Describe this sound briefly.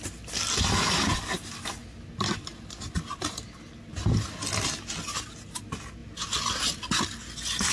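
Rustling and scraping of packing material as a plastic G.I. Joe Havoc toy vehicle is unwrapped from a white sheet and lifted out of a cardboard box.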